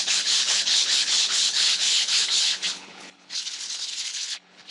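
Used sanding disc scrubbed back and forth by hand on a cast-iron table saw top to take off surface rust: a quick rhythmic rasping of about four or five strokes a second. It gets lighter a little past halfway, with two brief breaks.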